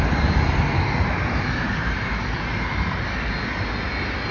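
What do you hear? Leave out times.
Twin Pratt & Whitney PW530A turbofans of a Cessna Citation Bravo business jet running at low power as it taxis: a steady jet whine over a rumble.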